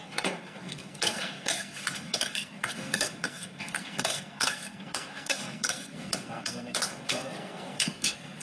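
Steel ladle stirring sweet corn kernels in a metal bowl, clinking sharply against the bowl in quick, irregular strokes, several a second.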